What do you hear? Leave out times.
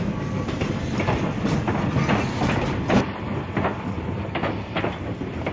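Big steam locomotive shoving a freight train as a pusher: a steady rumble of the moving train.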